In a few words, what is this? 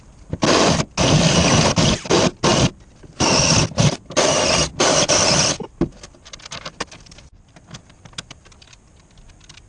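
cordless drill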